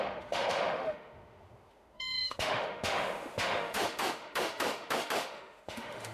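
A shot timer beeps about two seconds in, and then a pistol fires a rapid string of shots, many in quick pairs, with a short pause about six seconds in before the shooting resumes.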